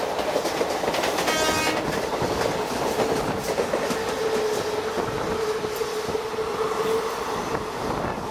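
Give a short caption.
Train horn sounding two long blasts back to back.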